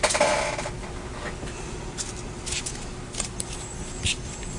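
Trading cards being flicked through by hand, slid off a stack one at a time: faint scattered clicks and rustles of card stock, with a brief louder rustle about half a second in and a faint steady hum underneath.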